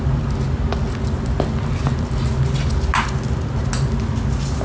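Light scattered clicks and taps of a Cavalier King Charles spaniel's claws and a person's footsteps on a bare concrete floor, over a steady low hum. One sharper, louder click comes about three seconds in.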